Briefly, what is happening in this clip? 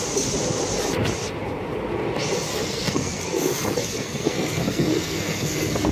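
Express passenger train running, heard from inside a coach: a steady rumble and clickety-clack of wheels over the track, with wheel squeal as the train rounds a curve.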